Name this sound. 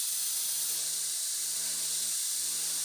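belt grinder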